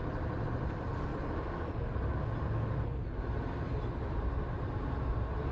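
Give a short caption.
A fishing boat's engine runs steadily under way, mixed with water rushing along the hull in rough seas.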